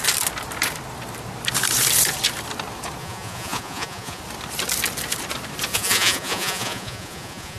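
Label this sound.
flashing tape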